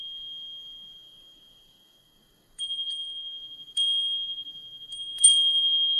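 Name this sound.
wind chime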